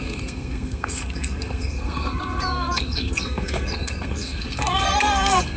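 Orange stray cat lapping and chewing wet food, with small wet clicks. Over it, an animal gives two drawn-out, wavering calls, one about two seconds in and one near the end, with faint high bird chirps around them.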